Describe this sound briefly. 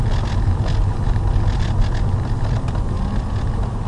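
Steady road and engine rumble inside an Audi A5 Cabriolet's cabin while driving, heard with the soft top up, with a faint whine that drifts slightly in pitch.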